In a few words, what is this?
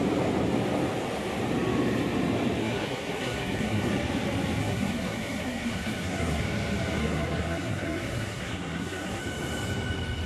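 electric train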